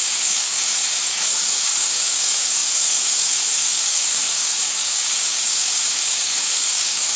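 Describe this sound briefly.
Fiber laser cutting machine cutting silver sheet, its assist-gas jet at the cutting head giving a loud, steady high hiss.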